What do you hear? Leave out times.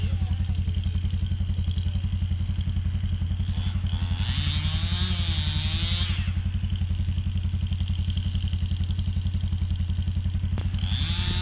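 Chainsaw running over a steady low drone, its pitch rising and falling several times as it is throttled and loaded in the cut.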